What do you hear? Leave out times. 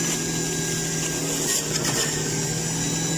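Electric centrifugal juicer running, a steady motor whine with scattered rattles and clicks as fruit is pushed down the feed chute and shredded.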